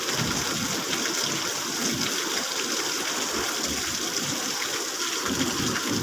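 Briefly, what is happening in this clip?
Heavy rain falling in a steady downpour, a constant loud hiss.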